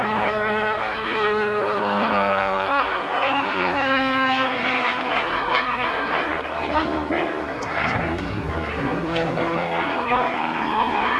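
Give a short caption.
Single-engine propeller aerobatic plane flying a display overhead, its engine droning with a note that rises and falls several times as it climbs, dives and turns.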